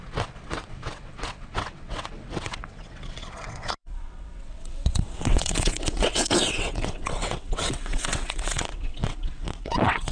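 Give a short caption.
Mouth eating sounds: many quick, crisp crackling crunches as a blue jelly donut is bitten and chewed.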